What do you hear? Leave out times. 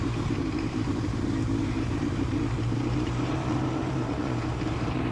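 ATV engine running steadily, holding an even pitch.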